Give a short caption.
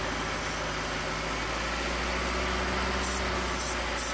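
Hyundai Accent four-cylinder engine idling steadily.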